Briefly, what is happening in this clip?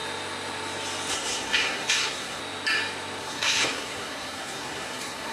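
Ground kebab meat being kneaded and slapped by hand in a large aluminium bowl, with several short wet slaps and knocks at irregular intervals. A steady electric machine hum runs underneath.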